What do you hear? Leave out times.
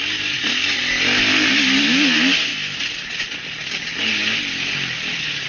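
Husqvarna enduro motorcycle engine being ridden hard, its pitch rising and falling quickly in several spells as the throttle is worked, over a constant hiss of wind and trail noise on the onboard camera.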